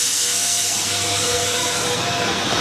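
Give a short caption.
Steady, loud machinery noise inside an EP20 electric locomotive's machine room.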